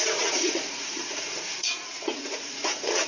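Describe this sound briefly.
A steel spatula stirs and scrapes around a steel pot in which spice powder and herbs are frying in oil and butter, over a steady sizzle.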